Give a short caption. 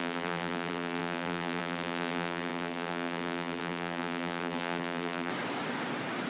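Montreal Metro MR-73 rubber-tyred train running into the station along the platform: a steady, loud rushing roll with a low hum underneath.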